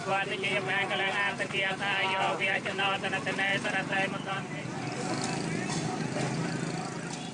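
Buddhist monks chanting a blessing in a wavering voice line, which gives way about four and a half seconds in to the steady noise of street traffic.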